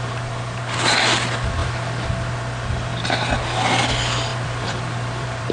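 Paper towel being handled: a short rustling swish about half a second in and a softer scraping rustle in the middle, with a small click near the end, over a steady low hum.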